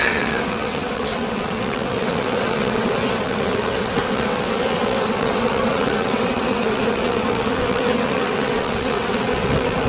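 A colony of honeybees buzzing in a steady hum around their nest, which has been exposed by a cut into the tree trunk, with many bees in the air.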